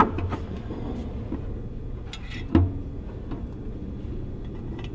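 Metal clicks and clinks of exhaust springs being stretched with a spring hook and snapped onto the header's spring tabs, the sharpest about a fifth of a second in and just before three seconds in, over a steady low hum.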